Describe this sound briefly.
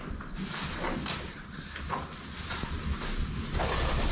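Handling noises: soft rustling with a few sharp knocks and clicks.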